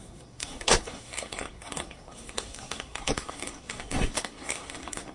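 Crinkling and rustling with scattered sharp clicks, the loudest about four seconds in.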